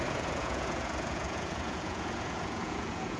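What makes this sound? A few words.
tractor engine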